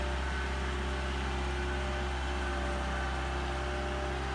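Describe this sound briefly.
Engine of a mobile boat hoist (travel lift) running steadily as the lift carries a sailboat in its slings, a low hum with a faint high tone pulsing regularly above it.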